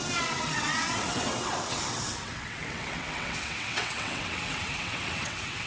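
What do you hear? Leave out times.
URBAN AKS 6110 welding and SV 530 corner-cleaning line for window frames running.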